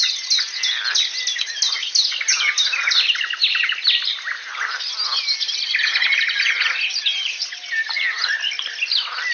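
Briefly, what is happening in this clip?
Songbirds singing: a busy, unbroken stream of chirps, trills and whistles.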